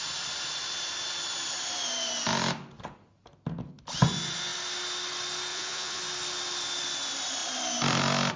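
Cordless drill with a socket driving down the nuts on a bolted conveyor-belt repair clip, in two runs of about three and four seconds. The motor whine dips in pitch at the end of each run as the nut tightens, with a few short clicks in between.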